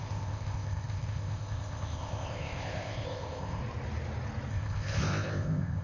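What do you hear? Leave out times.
2008 Chevrolet Corvette V8 with long-tube headers, high-flow cats, an X-pipe and turndown exhaust, rumbling at low revs with a couple of brief swells.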